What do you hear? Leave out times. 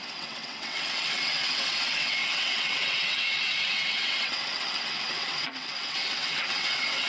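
Large band saw running and ripping wooden planks into slats.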